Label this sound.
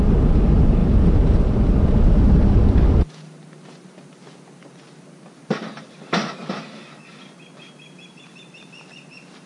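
outdoor ambience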